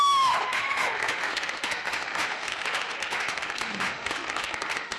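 Audience applauding, with a long high whoop from someone in the crowd in the first second.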